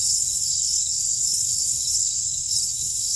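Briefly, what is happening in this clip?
A chorus of crickets at night: a dense, steady, high-pitched trill with a fainter, higher chirp pulsing regularly above it, over a low steady rumble.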